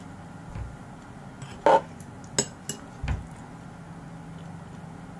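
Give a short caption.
A few short clinks and knocks of dishes and cutlery as food is handled at a table.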